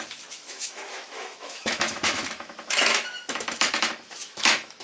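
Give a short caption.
Fist knocking and banging on a wooden door in many irregular, sharp hits.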